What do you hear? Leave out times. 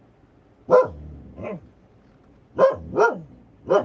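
Siberian husky barking at a plastic bag, about eleven short barks in clusters of two or three, a few of them dropping in pitch, the last one weaker.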